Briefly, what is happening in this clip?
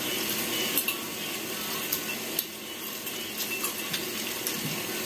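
Forks and spoons clicking against ceramic plates and glasses now and then as people eat, over a steady background hiss.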